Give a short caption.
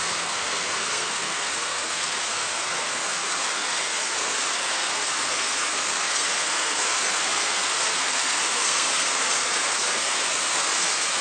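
Heavy rain pouring down, a dense, even hiss that grows gradually louder.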